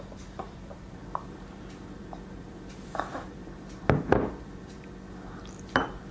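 A few light knocks and clinks of cups against a stone countertop, the loudest about four seconds in, over a steady low hum.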